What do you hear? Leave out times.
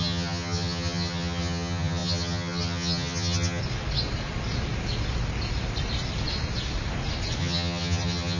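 Many small birds chirping, short high chirps coming thick and fast, over a steady low rumble.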